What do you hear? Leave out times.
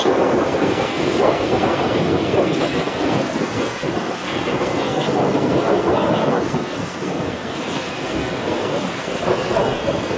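Boeing 737-800's CFM56-7B turbofan engines rumbling as the airliner rolls along the runway, heard from the side of the airfield.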